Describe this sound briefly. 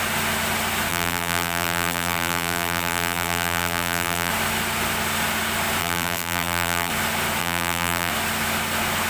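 Perkins diesel generator set engine running steadily at constant speed.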